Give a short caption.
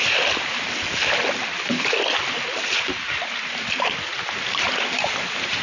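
Footsteps swishing through tall wet grass: an irregular rustling with small crackles as the stems brush past.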